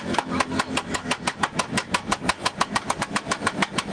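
Rapid, even tapping of metal on a car's sheet-metal rocker panel, about six sharp taps a second, each with a short metallic ring.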